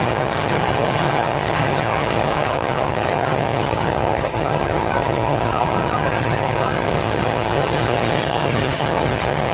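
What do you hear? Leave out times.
Express passenger train running at speed, heard from an open coach doorway: a loud, steady rumble and rush of wheels on the rails.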